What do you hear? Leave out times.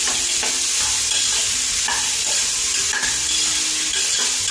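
Diced carrots, beans and green peas sizzling in coconut oil in a pressure cooker pot.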